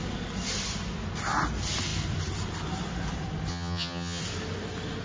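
Pen scratching across lined notebook paper in several short strokes as words are written and underlined, with a brief click about three and a half seconds in.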